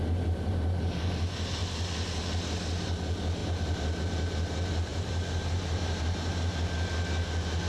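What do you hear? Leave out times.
Soo Line diesel freight locomotives passing close by, their engines running with a deep steady drone.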